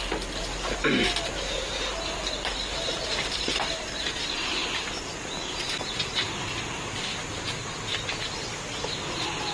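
Eating by hand from steel plates: sparse light clicks and taps of fingers and food against the metal over a steady outdoor background, with one short vocal sound falling in pitch about a second in.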